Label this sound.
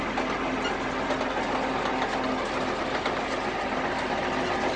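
grinder mixer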